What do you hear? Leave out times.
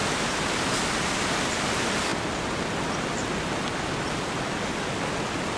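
Heavy rain falling on a tent shelter and the ground around it.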